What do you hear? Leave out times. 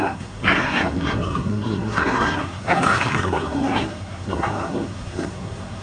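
XL American Bully puppies play-fighting and growling in a run of rough bursts.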